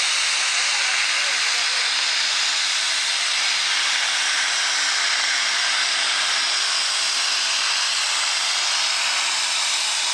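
Light super class pulling tractor's engine running at full throttle under load as it pulls the sled down the track: a loud, steady noise that holds level throughout.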